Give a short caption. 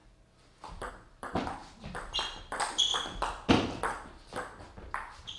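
Table tennis rally.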